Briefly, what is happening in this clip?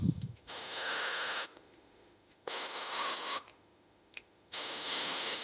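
A small hammer tapping the throttle butterfly shaft of a Weber 40DCOE carburettor, about a dozen light metallic taps with a short ring, to knock the shaft out of its worn bearings.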